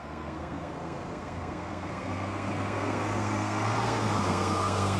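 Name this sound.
bus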